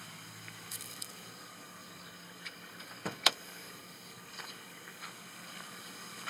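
A car engine idling quietly, a low steady hum, with two sharp clicks about three seconds in.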